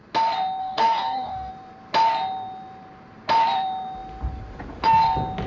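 Electric two-tone doorbell chime rung five times in a row, each ring a high note stepping down to a lower note that rings out and fades.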